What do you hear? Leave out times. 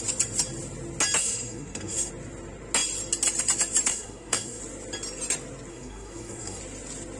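Metal spatulas clinking and scraping on the steel cold plate of a rolled ice cream machine.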